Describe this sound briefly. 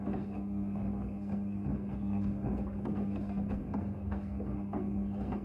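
Front-loading washing machine tumbling a load of jeans in its wash cycle: a steady motor hum under constant sloshing and splashing of water and wet denim in the turning drum.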